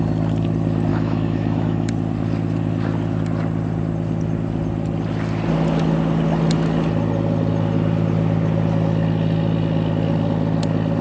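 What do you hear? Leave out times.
Steady low drone of a boat's diesel engine.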